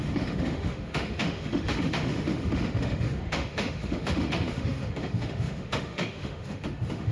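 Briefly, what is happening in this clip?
Electric train of Kyushu Railway Company passing close, a steady rumble with its wheels clicking sharply over the rail joints.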